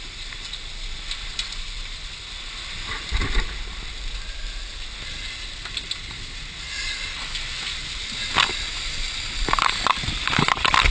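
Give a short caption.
Sounds inside a burning building.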